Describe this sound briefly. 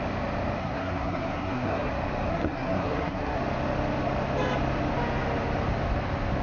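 A motorcycle engine running under way through busy city traffic, with steady road and wind noise and the hum of other vehicles; a horn toots now and then.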